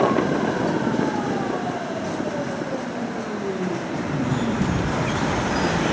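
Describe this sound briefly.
Tram running.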